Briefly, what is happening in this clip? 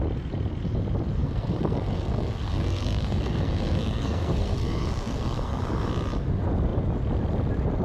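Steady rumble of road and wind noise recorded from inside a moving car.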